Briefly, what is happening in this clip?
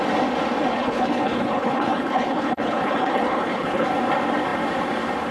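Network Rail New Measurement Train, an HST with Class 43 diesel power cars, running past.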